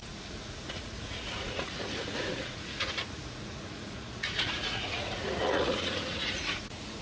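Semolina gulab jamun balls sizzling as they deep-fry in hot oil in a metal kadai, while a perforated slotted spoon stirs them and now and then scrapes and knocks against the pan. The scraping is loudest about four and a half to five and a half seconds in.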